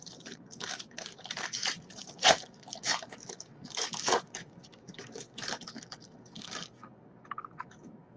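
Foil wrapper of a pack of football trading cards being torn open and crinkled, crackling in irregular bursts that stop about six and a half seconds in, followed by a few faint clicks.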